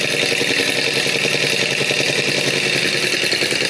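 ENJOMOR gamma-type Stirling engine running, its piston and flywheel making a rapid, even clatter while it drives a small generator through its pulley.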